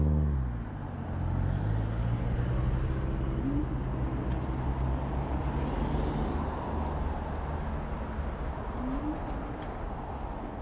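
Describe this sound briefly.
Wind and road noise from an electric scooter riding at speed, heard through a chest-mounted action camera.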